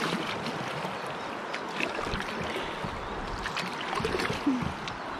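Kayak paddle strokes splashing and dripping water beside a plastic fishing kayak on a flowing river, with a brief low sliding sound about four and a half seconds in.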